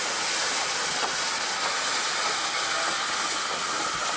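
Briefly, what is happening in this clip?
South African GMAM Garratt steam locomotive under way.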